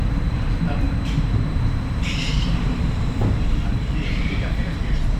metro train soundscape on line 1
(Sony PCM D50, Primo EM172)
5 April 2016, ~22:00